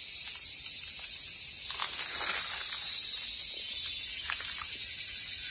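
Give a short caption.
Cicadas singing in summer forest.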